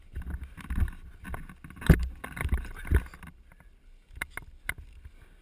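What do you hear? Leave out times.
Kawasaki KX450F's single-cylinder four-stroke engine revving hard on a dirt track.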